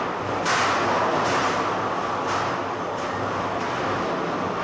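Featherweight combat robots fighting: a steady mechanical din of drive and weapon motors, broken by several sharp metal impacts, the strongest about half a second in and just before the end.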